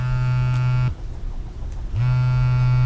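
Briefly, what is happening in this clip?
A mobile phone buzzing for an incoming call.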